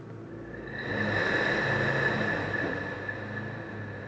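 A person breathing out long and audibly during a stretching exercise. The breath swells about a second in and fades away over the next two seconds.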